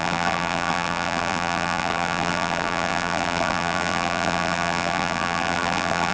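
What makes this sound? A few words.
piling hammer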